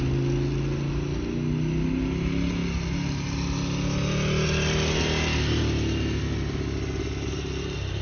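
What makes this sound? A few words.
motorcycle exhaust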